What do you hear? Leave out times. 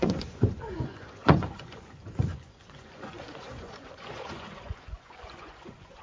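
Hollow knocks and thumps on a canoe hull as a paddler climbs out of the canoe into a shallow rocky stream, with water sloshing around her legs.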